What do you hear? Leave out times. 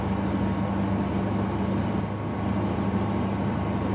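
Circular sawmill driven by a two-stroke Detroit Diesel engine running steadily at speed, its large circular blade sawing pine logs.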